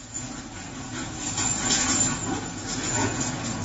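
A dog faintly whimpering and panting, loudest about two seconds in.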